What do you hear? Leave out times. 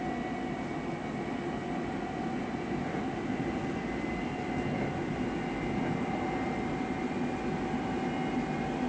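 Hankyu 7000 series electric train running, heard from inside the car above the bogie. The traction motors and gears whine, their pitch rising slowly as the train gains speed, over a steady rumble of wheels on rail.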